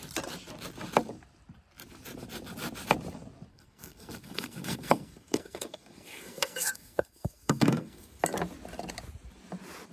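A kitchen knife cutting an onion on a plastic cutting board, with plastic camp bowls handled: irregular knocks and clicks with scraping between them.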